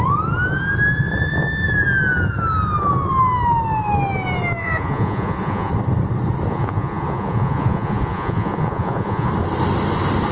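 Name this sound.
fire truck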